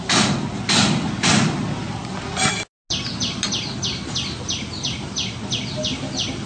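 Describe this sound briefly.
A cleaver chopping sea snail meat on a wooden chopping board.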